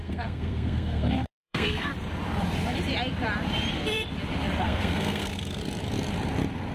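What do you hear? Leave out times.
Engine and road noise heard from inside a moving open-sided passenger vehicle, a steady low hum.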